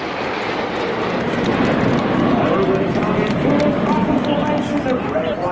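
Steady jet noise from the Red Arrows' BAE Hawk trainers during their display, with voices talking underneath from about halfway through.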